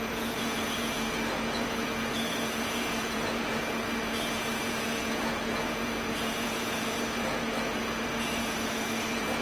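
A machine tool runs steadily while a 15 mm two-flute HSS drill cuts into a thick carbon-fibre (CFRP) plate. It makes an even hum with several constant tones and does not change through the cut.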